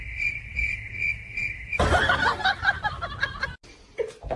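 A cricket chirping in an even, pulsing trill about twice a second. About two seconds in it stops abruptly and gives way to louder laughing voices.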